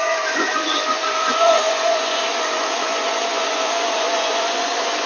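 EGO CS1400 14-inch 56-volt cordless chainsaw running at full speed as its chain cuts through a log. The motor's whine holds a steady pitch under load without bogging down, over the rasp of the chain in the wood.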